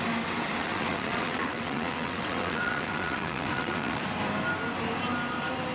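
Heavy equipment engine running steadily, powering a hydraulic drive head that screws a helical pipeline anchor into the ground. From a little past two and a half seconds in, a reversing alarm beeps about twice a second.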